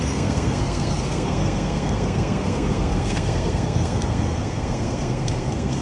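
Steady city street ambience: a low traffic rumble with a light hiss over it, and a couple of faint ticks in the second half.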